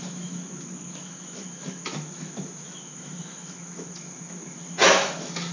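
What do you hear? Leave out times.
Scattered clicks and knocks as a 2004 Pontiac Grand Am's fuel pump module is handled and fitted into the fuel tank opening, over a steady high insect buzz and a low hum.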